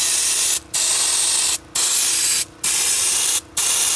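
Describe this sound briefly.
Handheld air-powered sandblasting gun blasting rust off a corroded, holed truck body panel down to bare metal.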